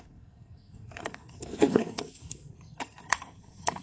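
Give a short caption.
Toy garbage trucks being played with: a series of sharp plastic clicks and knocks.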